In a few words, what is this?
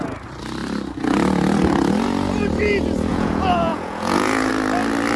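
dirt bike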